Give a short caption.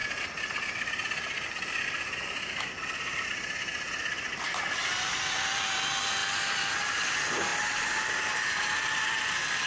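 Battery-powered toy train engines running on wooden track: a steady motor whine with wheels rattling along the rails and a few sharp clicks.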